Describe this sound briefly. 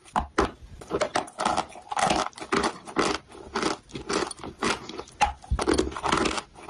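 Chalk crunching close to the microphone as pieces are bitten off and chewed: a fast, irregular run of sharp crunches and crackles.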